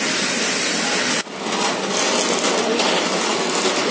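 Steady, even background noise of a busy self-service restaurant counter, broken by a sudden momentary dropout about one and a half seconds in.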